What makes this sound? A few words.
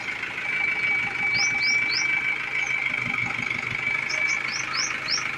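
birds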